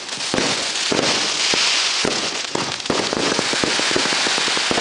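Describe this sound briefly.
Consumer aerial fireworks firing in quick succession: a continuous barrage of crackling and sharp bangs over a steady hiss.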